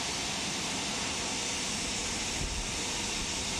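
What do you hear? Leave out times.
Automatic rollover car wash working over a car: a steady rushing noise of water spray and rotating brushes.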